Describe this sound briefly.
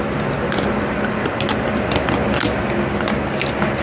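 Plastic Lego pieces being handled and pressed into place: a dozen or so irregular sharp clicks, a few of them louder than the rest, over faint room hum.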